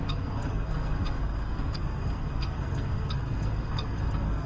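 Semi-truck diesel engine running at low speed, heard from inside the cab as a steady low rumble. A light, even ticking about three times a second runs alongside it, the turn signal flashing as the truck turns.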